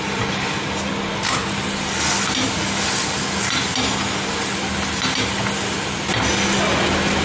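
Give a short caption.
A spatula tapping and scraping against a nonstick frying pan at irregular intervals as a paratha is pressed and turned, over a steady low hum.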